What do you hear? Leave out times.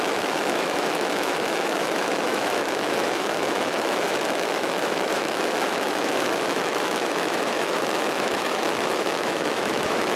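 Fireworks finale: a dense, continuous barrage of shell bursts and crackle.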